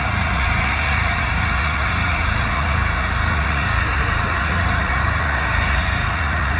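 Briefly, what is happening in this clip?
LNER A4 Pacific steam locomotive Sir Nigel Gresley standing with a steady hiss of escaping steam over a low, even rumble.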